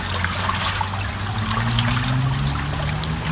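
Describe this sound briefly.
Water trickling and gurgling through a clogged culvert inlet, with scattered splashes and clicks as gloved hands dig sticks and muck out of the water.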